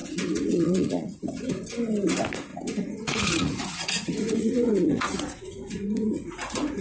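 Mundian fancy pigeons cooing over and over in a cage, in low wavering calls. A brief loud rustle comes about three seconds in.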